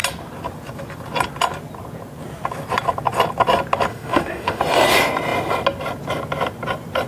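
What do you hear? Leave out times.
M8 screws being turned in by hand through a roller plate into the roller's shaft end, with the metal parts handled against each other. Irregular small metal clicks and taps.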